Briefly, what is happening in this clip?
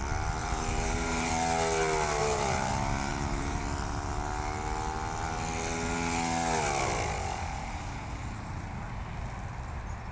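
Saito .56 four-stroke glow engine turning a three-blade prop on a control-line stunt model plane, running as the plane circles the pilot.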